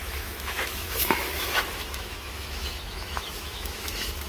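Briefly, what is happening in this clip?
Honeybees buzzing around an open hive box, over a steady low rumble, with a few light clicks.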